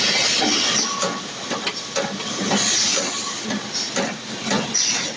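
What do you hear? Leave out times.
Automatic cling film rewinder running: a continuous mechanical clatter and hiss with irregular knocks and clicks.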